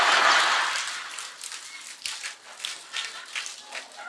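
Audience laughing together, loudest at first and dying away over the first second or two, followed by faint scattered rustles and clicks from the room.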